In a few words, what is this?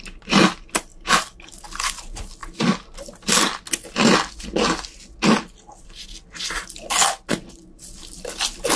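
chewing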